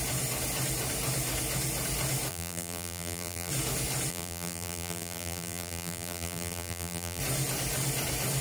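HighTex 71008R heavy-duty automatic bar-tacking sewing machine stitching two climbing ropes together: a steady machine hum with a quick, even rhythm of needle strokes.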